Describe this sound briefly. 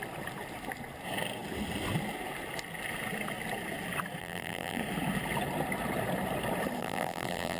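Scuba diver's regulator breathing heard underwater: gurgling, rumbling exhaled bubbles with stretches of hissing inhalation.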